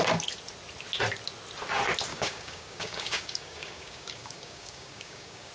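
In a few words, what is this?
pouring plaster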